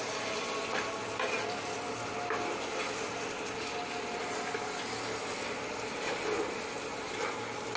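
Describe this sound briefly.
A spatula stirring potato pieces through an onion-and-spice mixture in a frying pan, with a steady sizzle and scattered knocks and scrapes of the spatula against the pan.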